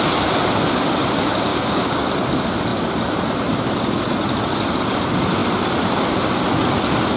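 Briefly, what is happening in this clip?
Surf breaking and wind on the microphone.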